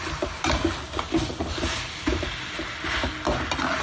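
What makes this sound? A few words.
stirring pot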